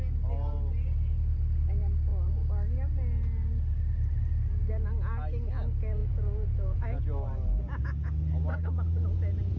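Steady low rumble of an open-top tour bus running, heard from its upper deck, with people's voices over it. About seven and a half seconds in, the rumble changes note.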